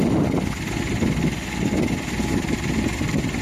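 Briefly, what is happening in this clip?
Engine of a stuck Massey Ferguson crawler tractor running steadily, with wind buffeting the microphone.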